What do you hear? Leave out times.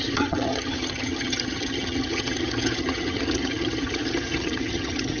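A pot of saag boiling on the fire with a steady bubbling hiss.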